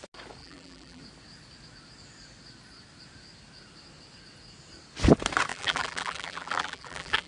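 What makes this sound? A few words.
parrot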